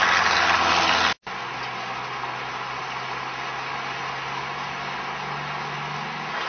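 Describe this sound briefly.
A light helicopter crashing and tumbling in dust.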